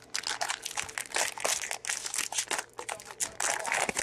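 Foil trading-card pack wrapper being torn open and crinkled by hand: a quick, irregular run of crackles and rustles, loudest near the end.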